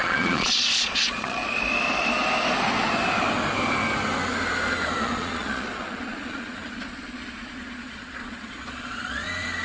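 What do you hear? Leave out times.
Yamaha FZS600 Fazer's inline-four engine under way.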